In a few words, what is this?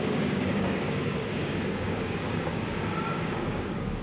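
train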